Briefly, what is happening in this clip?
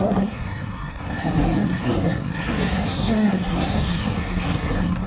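Traxxas radio-controlled car driving on asphalt, heard from a camera mounted on it: a motor-and-gear whine rises and falls in pitch with the throttle over a steady rumble of tyres on the road.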